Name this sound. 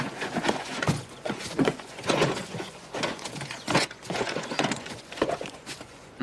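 knocks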